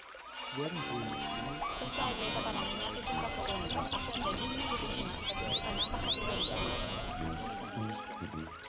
Binaural park sound simulation. The polyphonic sound was created from a set of monaural sounds.